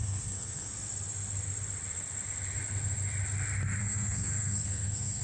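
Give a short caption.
A steady, high-pitched insect chorus droning without a break, over a low rumble that swells a few times.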